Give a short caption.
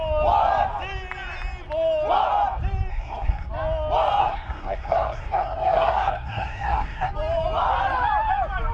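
A group of football players shouting and yelling together on the practice field.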